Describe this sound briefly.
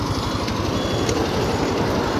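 Motorcycle engine running at low speed as the bike rolls along the roadside.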